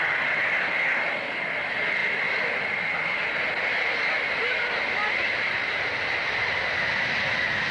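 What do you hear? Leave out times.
Concorde's four Olympus 593 turbojets on landing approach.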